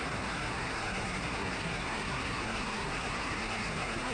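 Floodwater pouring through open dam spillway gates and churning below, a steady rushing noise.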